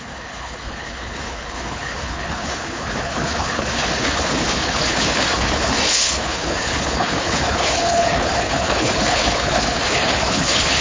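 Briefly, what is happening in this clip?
Freight train and its diesel locomotives rolling past with a steady low rumble.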